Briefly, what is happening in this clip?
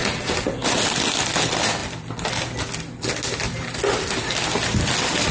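Plastic snack-bag packaging crinkling and rustling in the hands, with irregular crackles throughout as the bag is turned over and handled.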